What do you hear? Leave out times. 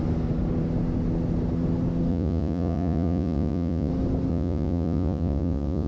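2005 Yamaha YZF-R1's inline-four engine through straight-piped exhaust, running steadily at freeway cruising speed, with wind noise on the microphone.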